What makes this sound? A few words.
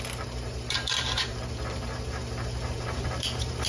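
stitching machine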